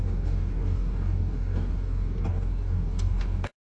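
Steady low rumble of a boat engine on the water, with a few light clicks, cutting off suddenly near the end.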